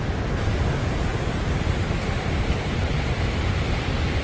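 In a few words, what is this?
waterfall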